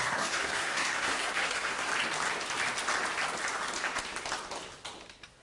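Audience applauding, the clapping dying away about four and a half seconds in.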